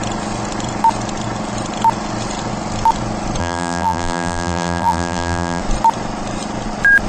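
Film-leader countdown beeps: six short, same-pitched beeps one second apart, then one longer, higher beep about six and a half seconds in. Under them runs a steady hiss with a low hum and rattle, like a film projector running.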